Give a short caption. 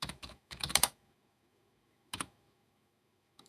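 Typing on a computer keyboard: runs of quick keystrokes with two short pauses.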